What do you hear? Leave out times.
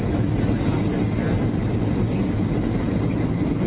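Steady engine and airflow noise of a four-engine jet airliner in flight, heard from inside the passenger cabin.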